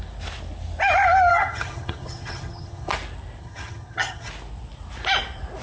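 A rooster crowing once, briefly, with a wavering pitch, about a second in. A single sharp click follows about three seconds in, over a steady low rumble.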